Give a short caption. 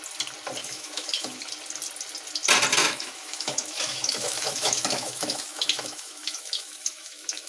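Marinated fish pieces deep-frying in hot oil in a kadai.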